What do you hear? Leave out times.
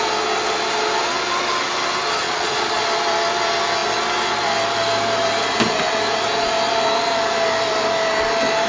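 Home Hero robot vacuum cleaner running as it moves over carpet.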